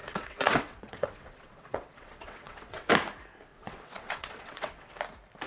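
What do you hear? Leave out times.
Cardboard shipping box being pulled open by hand: irregular crunching and rustling of the flaps, with a few louder sharp cracks.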